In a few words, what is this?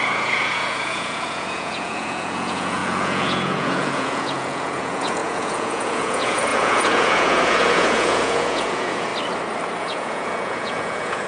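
engine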